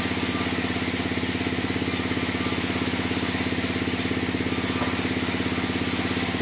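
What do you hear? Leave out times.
Log band sawmill running: a loud, steady machine hum from the drive.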